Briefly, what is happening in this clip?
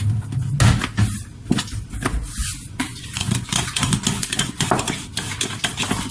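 Wooden rolling pin rolling out dough on a floured stone countertop: irregular rubbing and knocking of wood on stone, with hands patting and moving the dough.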